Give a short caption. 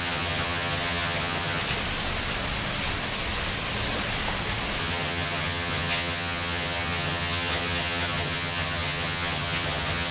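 Steady rain falling on pavement and other hard surfaces, an even hiss with fine scattered drop ticks, recorded binaurally.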